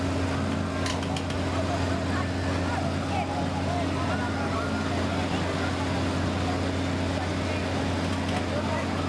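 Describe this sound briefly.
Steady, loud low drone of fairground machinery running.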